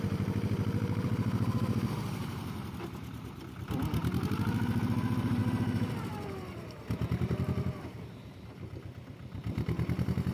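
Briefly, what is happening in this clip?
A Mahindra Jivo 245 mini tractor's 24 hp diesel engine runs under load while it pulls a rotavator through flooded paddy mud. The engine note rises and falls a few times and grows louder as the tractor comes close.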